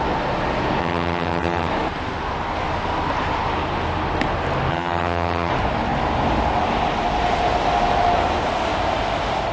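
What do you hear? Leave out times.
Steady road-vehicle and traffic noise. Its character changes abruptly several times from one take to the next.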